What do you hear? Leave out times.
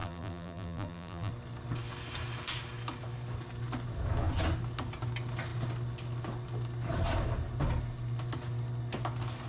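Cookware clatter: a plastic spoon stirring and clinking in a saucepan and pans being handled on a glass-top electric stove, over a steady low hum.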